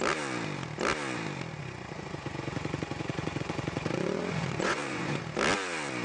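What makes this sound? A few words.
motorcycle engine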